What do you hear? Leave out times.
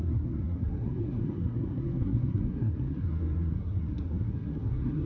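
Inside the cabin of a Boeing 737-800 on its takeoff roll: the CFM56-7B27E turbofans at takeoff thrust make a steady, loud, deep rumble.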